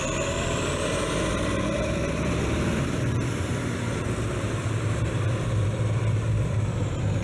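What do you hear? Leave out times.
Schlüter Profi Trac 3500 TVL's turbocharged 320 hp MAN diesel engine running, heard from the cab.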